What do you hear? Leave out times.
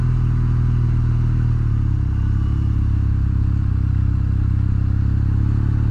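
Kawasaki W800's air-cooled parallel-twin engine running steadily at low town speed.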